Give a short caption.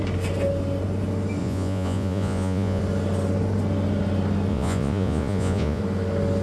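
The engine of a machine spreading stone, running steadily throughout, with scattered clicks and scrapes of stone over it.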